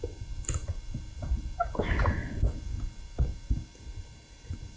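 Hands working plastic wiring plugs and a plastic display panel housing on a mobility scooter's handlebar: scattered small clicks and taps, a brief rustle about two seconds in, and a sharper knock just after it.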